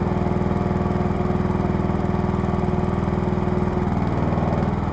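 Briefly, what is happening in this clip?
A small engine drives the hydraulic pump of a homemade log splitter. It runs steadily, its note wavering briefly a few times as logs are split.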